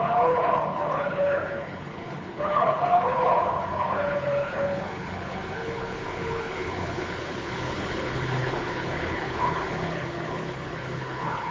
大仁街, Tamsui District, New Taipei City - Vendors Publicity
Old street, Traffic Sound, Vendors Publicity
Zoom H2n MS+XY
New Taipei City, Taiwan, March 2016